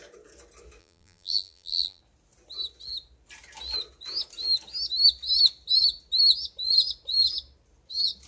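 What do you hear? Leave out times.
Domestic pigeon squabs in the nest peeping.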